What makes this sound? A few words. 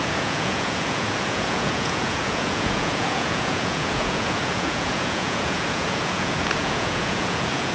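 stream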